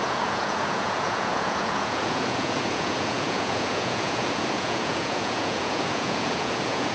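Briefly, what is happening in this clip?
Steady rush of a shallow mountain torrent running over stones and small weirs.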